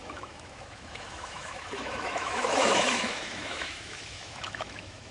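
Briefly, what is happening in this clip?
Small sea waves lapping and splashing.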